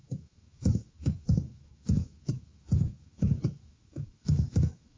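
Computer keyboard keys being typed: a string of separate key clicks at an uneven pace, about two or three a second, some in quick pairs.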